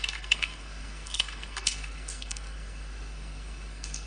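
A few faint keystrokes on a computer keyboard, scattered over the first couple of seconds, then only low steady hiss.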